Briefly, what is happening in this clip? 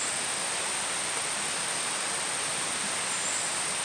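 Forest ambience: a steady high-pitched insect chorus over an even hiss.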